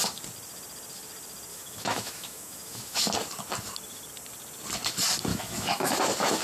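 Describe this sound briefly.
Small dog growling playfully in short bursts while excitedly rubbing and rolling on a blanket and rug, with rustling of fabric and a few sharp sounds between.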